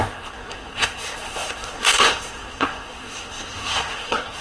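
Paper handling as a Happy Planner mini sticker book is opened and its cover and sticker sheets are turned: a series of short, crisp paper rustles and taps, the loudest pair about two seconds in.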